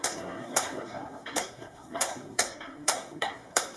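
Wooden chess pieces clacking down on a wooden board and chess-clock buttons being slapped, in a quick alternating blitz rhythm of about two to three sharp knocks a second.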